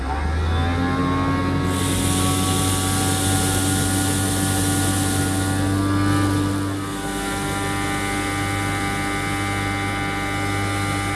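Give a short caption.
The small battery-powered motor of a Casdon Dyson DC05 toy vacuum cleaner starts up and runs steadily with a buzzing whine as the hose end sucks up a pile of polystyrene balls.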